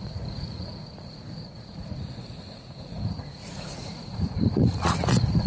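An insect's thin, steady high-pitched trill in the open grass, stronger from about three and a half seconds in. Near the end, a short run of loud footsteps and rustling through the grass.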